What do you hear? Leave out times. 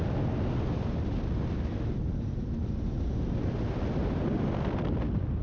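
Wind buffeting the microphone in a steady low rumble, over the wash of sea water around a small boat underway.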